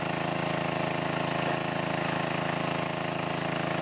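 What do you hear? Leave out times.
Engine of a large-capacity water pump running steadily.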